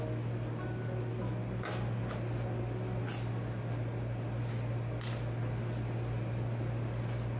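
Plastic squeeze bottle of sauce being opened and squeezed, giving three sharp clicks spaced about one and a half to two seconds apart over a steady low hum.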